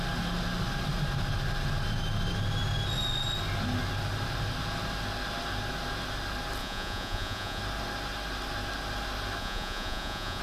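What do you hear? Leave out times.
Steady mechanical background hum and hiss with a few fixed whining tones.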